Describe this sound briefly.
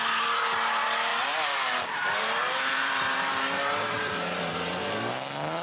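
Drift car engines revving hard and falling back again and again, with tyres squealing and skidding as the cars slide.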